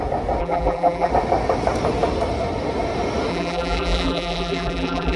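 ICE 4 high-speed train arriving at a platform. Its wheels set up a rapid rhythmic clatter over the rail joints, then a high whine grows louder toward the end.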